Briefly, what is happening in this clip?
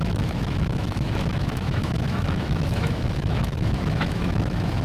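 Moving walkway running with a steady low rumble, with faint light clicks now and then.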